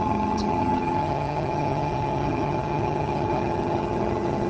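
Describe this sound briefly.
Henkelman Falcon 80 chamber vacuum packer running a cycle.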